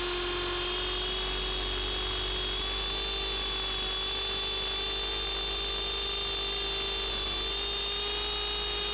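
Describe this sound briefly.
RC helicopter's motor and rotor spooling up.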